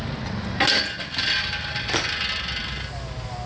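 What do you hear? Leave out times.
A BMX bike knocking and clattering on tiled paving: a few sharp metallic clacks and knocks.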